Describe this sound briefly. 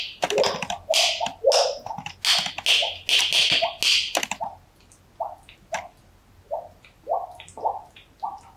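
African grey parrot vocalising.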